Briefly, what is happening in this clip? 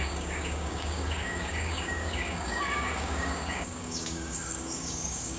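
Natural outdoor background of insects and birds: a steady high-pitched insect drone with evenly repeated chirps and series of short calls over a low hum.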